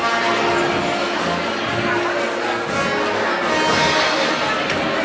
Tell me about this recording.
80th anniversary of local library. big band playing, audience and ambience